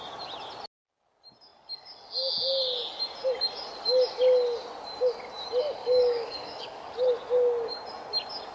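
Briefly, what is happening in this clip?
Outdoor birdsong ambience.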